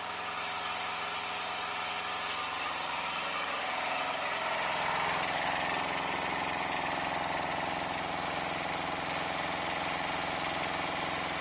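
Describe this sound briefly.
Yanmar 2TNV70 two-cylinder diesel running in a garden tractor.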